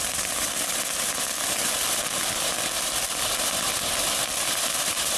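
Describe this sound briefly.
Ground fountain firework spraying sparks: a steady hiss dense with fine crackling.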